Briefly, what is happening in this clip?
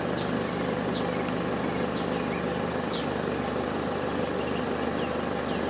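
Outdoor ambience.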